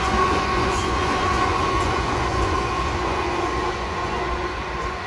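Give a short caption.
Pacific National NR class diesel-electric locomotives passing at speed, their engines droning with a steady whine over a low rumble.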